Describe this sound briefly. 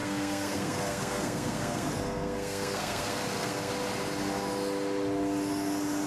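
Hydraulic wave generator of a large wave flume running.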